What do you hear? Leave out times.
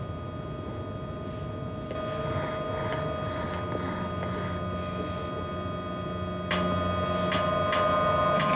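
Electrical hum from a laboratory machine, several steady tones held together.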